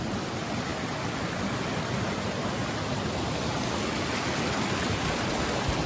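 Mountain stream rushing over rocks: a steady, even rush of running water.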